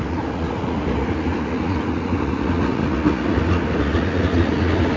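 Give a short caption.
Locomotive-hauled passenger train passing, its rumble growing steadily louder as the coaches roll by on the rails.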